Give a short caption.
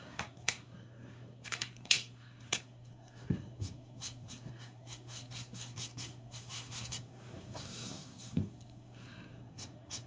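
Copic alcohol marker nib rubbing on drawing paper in quick repeated strokes.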